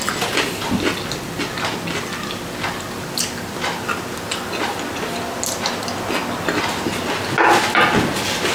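Close-up eating sounds: soft chewing and small clicks of a fork against a plastic-wrapped wooden board. Two sharper clicks come near the end and are the loudest sounds.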